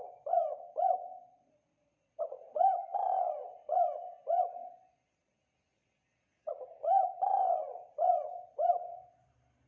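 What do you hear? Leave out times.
Spotted dove cooing.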